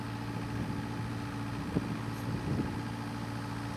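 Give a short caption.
Mini excavator's engine running steadily while the Vector Model 8 post driver's 400 kg hammer drives a wooden fence post.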